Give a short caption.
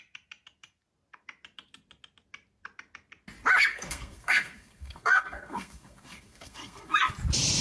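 Small dogs, Pomeranians, barking.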